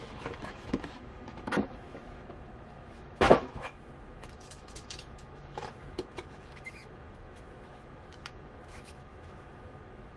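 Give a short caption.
Shrink-wrapped phone box being slit with a utility knife and handled in a cardboard shipping box: scattered crinkles, clicks and taps of plastic film, knife and cardboard.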